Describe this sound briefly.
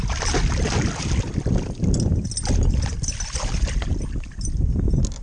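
A big largemouth bass thrashing and splashing at the surface beside a boat hull as it is brought in and lifted out by hand.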